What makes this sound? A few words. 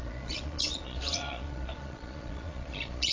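birds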